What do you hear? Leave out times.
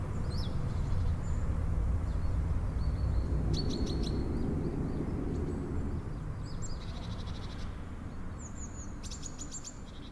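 Songbirds chirping and twittering over a low, steady rumble, a forest ambience.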